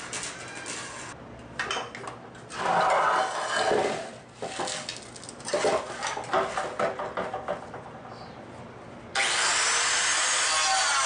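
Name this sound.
angle grinder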